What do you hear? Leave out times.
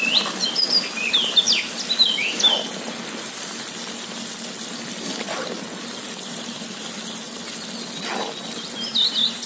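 Hot oil sizzling steadily in a cast-iron kazan as pieces of meat deep-fry. Birds chirp over it in busy bursts.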